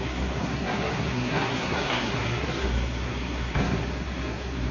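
Doosan 220LC-6 hydraulic excavator's diesel engine running steadily under load while its bucket digs wet soil, with scraping and one sharp clank about four seconds in.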